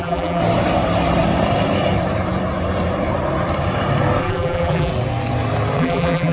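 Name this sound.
race car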